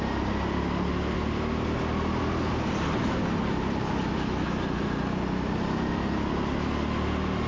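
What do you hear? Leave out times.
Onboard sound of an indoor rental go-kart driven at racing pace: a steady low drive rumble with a faint whine that rises and falls as the kart speeds up and slows for corners.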